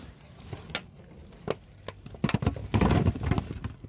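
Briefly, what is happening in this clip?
Tomatoes being handled and dropped into a thin aluminium foil tray.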